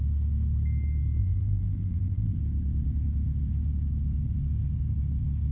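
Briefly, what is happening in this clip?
Steady low rumble of car engines idling, unbroken throughout.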